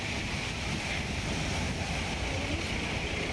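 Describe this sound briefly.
Dust-storm wind rumbling on the microphone over street traffic.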